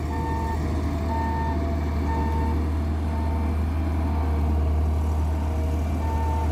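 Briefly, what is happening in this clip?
Diesel engines of a Hidromek backhoe loader and a Dynapac road roller running with a steady heavy drone.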